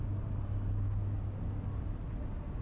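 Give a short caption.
Steady indoor ambience of a shopping-mall corridor: a low hum under an even wash of noise.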